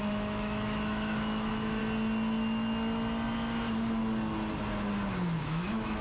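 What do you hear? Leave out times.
Race-prepared hot hatch's engine heard from inside the cabin, running hard at high revs on track. Its pitch drops sharply and climbs back several times in quick dips as the driver lifts and changes gear for the corners.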